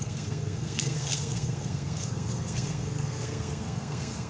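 Steady low rumble of a motor vehicle engine running nearby, with a few faint clicks about a second in.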